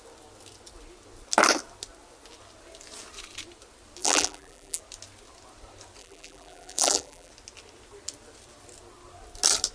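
Four short crunching scrapes of potting soil being handled during repotting, evenly spaced about two and a half seconds apart.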